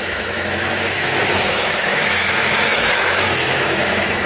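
Electric hand mixer running steadily, its beaters whisking thin pancake batter in a bowl. The hiss of the beaters in the batter swells for about a second in the middle.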